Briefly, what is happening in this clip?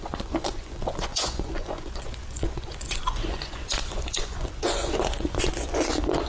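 A person biting and chewing braised pepper chicken feet close to the microphone.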